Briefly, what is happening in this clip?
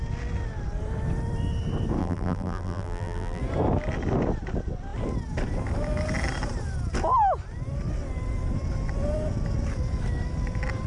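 Electric dirt bike's motor whining, its pitch rising and falling with speed.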